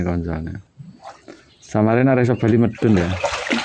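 A crowd of catfish thrashing at the surface of a shallow pool, splashing the water in a short burst about two and a half seconds in. A man's voice is heard before it.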